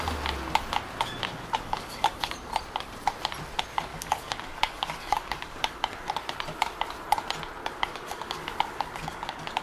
Horses inside tunnel, Bubeneč
While walking towards the Ecotechnical Museum in Bubeneč we were joined by a pair of horses for a while. They were scared of passing cars and the coachman drove the horses into the tunnel. A train was just passing.
19 December 2009